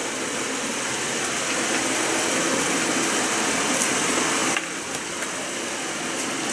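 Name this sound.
spoon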